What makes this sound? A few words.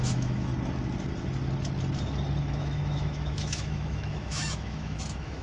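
vehicle engine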